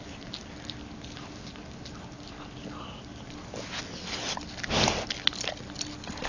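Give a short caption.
A dog sniffing and licking right at the camera, mostly faint.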